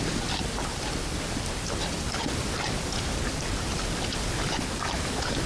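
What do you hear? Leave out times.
A bear chewing and crunching food close to the trail camera.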